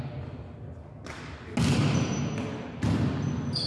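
Volleyball being struck in a reverberant gym: a sharp smack a little before halfway, the loudest sound, a lighter hit just before it and another hit about three seconds in, each ringing on in the hall. Short high sneaker squeaks on the court floor come after the big hit and again near the end.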